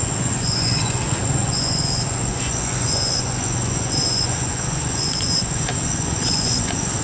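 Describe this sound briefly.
Forest insects calling.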